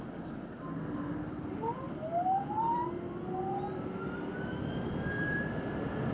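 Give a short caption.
Ather 450 Apex electric scooter's motor whine.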